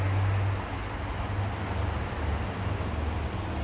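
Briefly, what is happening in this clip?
Outdoor ambience: a steady low rumble with faint, short, high chirps repeating in rows.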